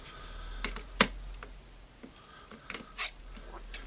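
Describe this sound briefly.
Handling sounds of a cordless angle grinder being reassembled: scattered light clicks and rubbing of plastic housing parts and wires as the new carbon brush holder and its leads are fitted into the motor housing.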